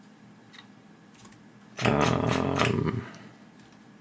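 A low, raspy growl-like vocal sound lasting just over a second, starting about halfway through, after a couple of faint clicks.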